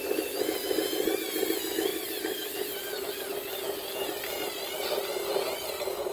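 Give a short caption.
Radio-controlled model Hino 500 truck running as it drives, a steady engine-like drone with a higher whine that wavers in pitch.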